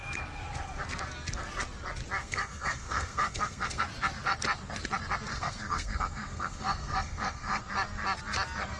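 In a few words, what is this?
duck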